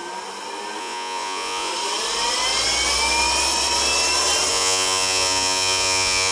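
DC electric motor on a bench test, run through its controller from 24 V of batteries by a hand throttle. It spins up with a rising whine over the first few seconds, holds speed, then eases off slightly near the end, with a low hum under it.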